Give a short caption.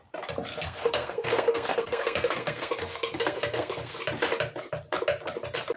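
Wire hand whisk beating thin, liquid cake batter in a plastic dish: a fast run of clicking, sloshing strokes as the whisk taps the sides.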